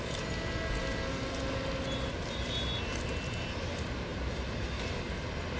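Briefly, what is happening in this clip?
City street ambience: a steady rumble of distant traffic, with faint passing tones over it.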